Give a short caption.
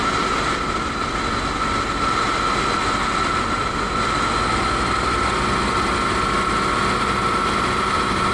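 Ultralight aircraft's engine and propeller running steadily in flight, heard from inside the cockpit: an even drone with a steady high whine.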